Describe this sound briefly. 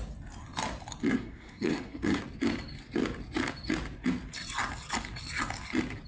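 Thin sheet ice crunching between the teeth as it is bitten off and chewed.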